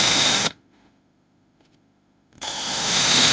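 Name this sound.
power drill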